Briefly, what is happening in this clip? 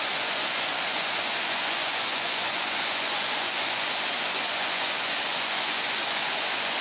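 A waterfall and the white water below it rushing steadily: a dense, unbroken hiss of falling water.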